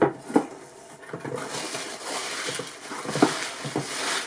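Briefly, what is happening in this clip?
Cardboard shoebox being handled.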